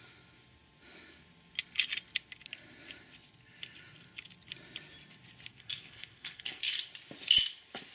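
Metal clinks and taps of hand tools against the new clutch assembly on a small 110cc ATV engine, with a few sharper metallic knocks in the second half.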